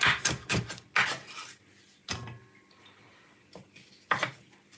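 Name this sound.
knife chopping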